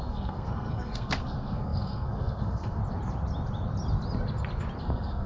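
Birds chirping repeatedly over a steady low rumble of outdoor background noise, with one sharp click about a second in.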